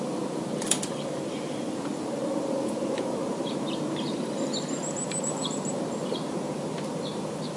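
A small songbird gives short high chirps and, about halfway through, a quick very high trill, over a steady low background hum. There is a sharp click a little after half a second in.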